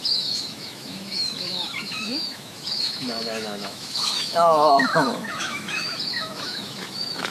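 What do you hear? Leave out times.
Birds chirping steadily in the background, many short high calls repeating.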